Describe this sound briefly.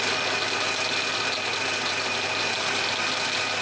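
A few light taps of hand-held parts.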